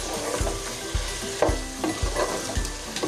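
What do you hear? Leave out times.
A wooden spoon stirring and scraping cubed potatoes in masala in a nonstick pot, with the food sizzling over the heat.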